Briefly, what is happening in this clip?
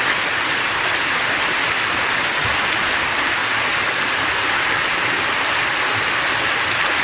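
Shallow river running over a stony bed: a steady, unbroken wash of flowing water.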